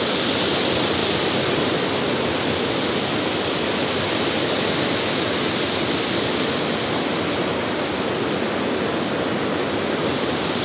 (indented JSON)
{
  "title": "The noise of the wind in the forest, Russia, The White Sea. - The noise of the wind in the forest.",
  "date": "2015-06-21 22:09:00",
  "description": "The noise of the wind in the forest.\nШум ветра в лесу.",
  "latitude": "63.91",
  "longitude": "36.93",
  "timezone": "Europe/Moscow"
}